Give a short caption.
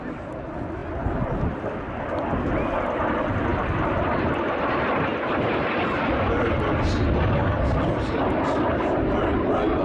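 BAC Jet Provost T.3A jet trainer flying its display.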